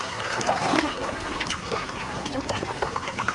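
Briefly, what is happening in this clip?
Gentle lake waves lapping and splashing against shoreline rocks.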